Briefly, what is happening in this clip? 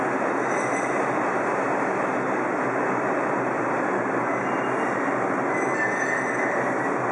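R142 subway train pulling into an underground station.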